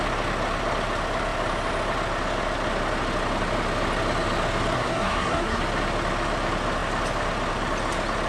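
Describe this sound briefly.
Scania R650's V8 diesel engine running steadily at idle.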